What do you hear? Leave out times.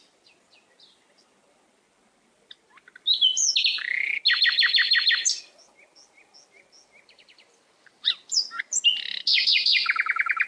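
A songbird singing three phrases, each a few quick notes running into a fast trill.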